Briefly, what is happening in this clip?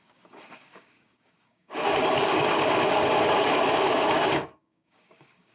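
Compact electric sewing machine (FHSM-505B) stitching through layered denim in stops and starts.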